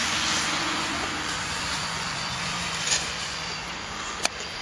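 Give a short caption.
Quadcopter's motors and propellers buzzing in flight. The buzz eases off a little mid-way.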